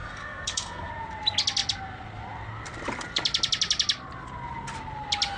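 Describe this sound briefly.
Bar-winged prinia (ciblek) singing.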